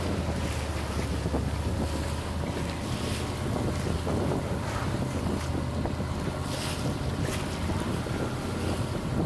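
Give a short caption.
A boat's engine running steadily, with wind buffeting the microphone and sea water splashing.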